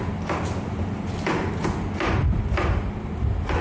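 Kitchen knife chopping cucumber on a plastic cutting board: about eight sharp, unevenly spaced knocks of the blade on the board.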